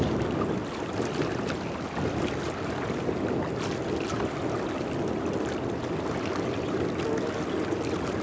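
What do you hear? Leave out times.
Distant jet engine noise of a British Airways Airbus A320-family twin-jet climbing away after take-off: a steady rushing rumble.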